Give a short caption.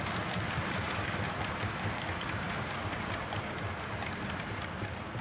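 KATO N-gauge 205 series model electric trains running on the layout track: a steady rolling whir with rapid small clicks of the wheels over the rail joints. The noise fades gradually as the trains slow into the station.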